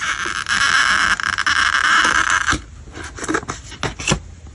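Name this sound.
sticker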